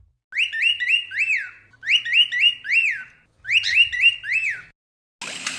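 High whistled chirps in three short bursts of about four notes each, every note sliding up then down. Near the end, water starts pouring and trickling.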